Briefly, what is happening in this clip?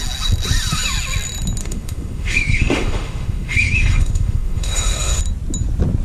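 Spinning reel's drag buzzing as a hooked redfish takes line.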